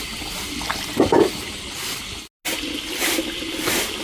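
Water poured from a plastic bottle into a pigeon cage's water dish, with a couple of loud glugs about a second in.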